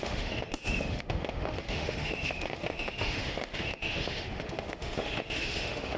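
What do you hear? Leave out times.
Many fireworks going off across a town: a dense, unbroken run of bangs and firecracker cracks.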